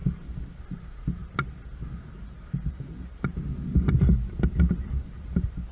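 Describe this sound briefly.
Irregular dull thumps and sharper clicks from a carried camera being handled on a walk.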